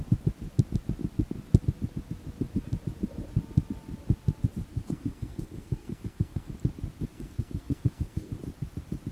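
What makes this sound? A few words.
footsteps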